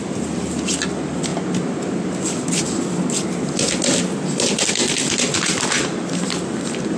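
Handling noise close to the microphone: rapid rustling and sharp clicks of craft materials being moved, in a cluster lasting about two seconds from about three and a half seconds in.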